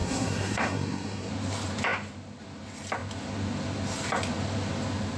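Kitchen knife slicing an onion, with four sharp cutting strokes over a steady hum. The strokes are the blade breaking through the onion rather than cutting softly, a sign that the knife is not sharp enough.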